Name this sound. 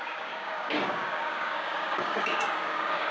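glass bowl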